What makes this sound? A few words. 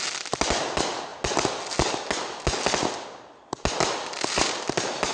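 firework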